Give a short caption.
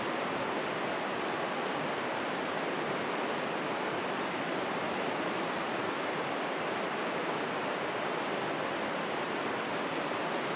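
A river's flowing water, a steady even rush with no breaks.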